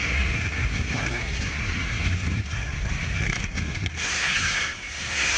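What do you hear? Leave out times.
Freefall wind rushing over a helmet-mounted camera's microphone.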